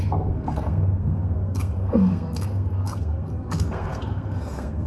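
Close, wet chewing and mouth smacks of someone eating a mouthful of rice and pork, with short clicks at irregular intervals.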